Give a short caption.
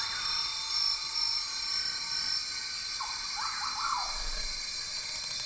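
Steady high-pitched chorus of night insects.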